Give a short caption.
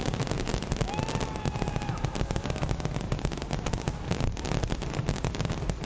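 Firework display going off continuously: many bangs and crackles overlapping into a dense, unbroken barrage with a heavy low rumble beneath.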